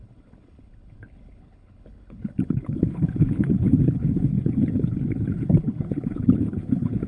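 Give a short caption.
Scuba diver breathing through an open-circuit regulator.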